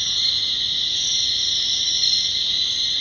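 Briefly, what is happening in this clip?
Dense evening insect chorus of crickets and cicadas.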